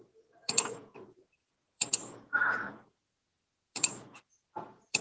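Computer keyboard and mouse clicks, in short sharp groups roughly once a second, with dead quiet between them.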